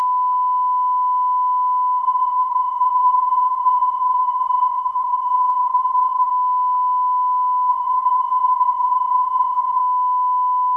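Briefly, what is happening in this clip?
Steady 1 kHz reference tone, the line-up tone recorded with colour bars at the head of a broadcast videotape.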